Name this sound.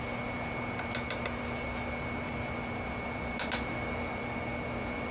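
machine hum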